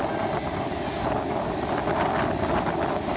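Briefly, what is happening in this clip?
Steel wheels of a long freight train's open-top hopper cars rolling past close by: a steady rumble of wheel on rail with clickety-clack over the rail joints.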